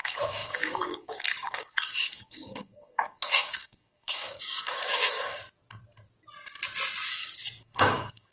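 Close-up eating sounds of soupy masala Maggi noodles: wet slurping in several bursts and a steel fork scraping and clicking in a steel bowl, with a sharp knock just after 7.5 seconds in.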